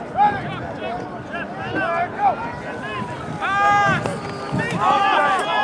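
Several voices shouting and yelling over one another, with one long, high-pitched yell about halfway through and a burst of overlapping shouts near the end.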